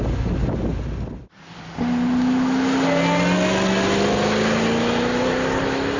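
Ford Shelby GT500's supercharged V8 rumbling at low revs, then, after a cut about a second in, accelerating hard with a steadily rising engine note as the car drifts and pulls away on the wet track.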